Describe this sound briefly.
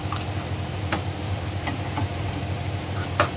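A few sharp metal clanks and knocks as a steering rack is worked loose and lifted from a steel bench vise.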